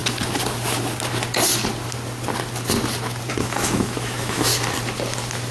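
A four-month-old miniature pinscher–papillon mix puppy wrestling and shaking a plush toy on a couch cushion: irregular rustles, scuffles and soft thumps, the loudest a bit under one and a half seconds in.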